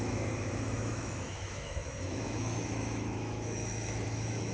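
Construction drilling machinery running with a steady, loud drone and a strong low hum.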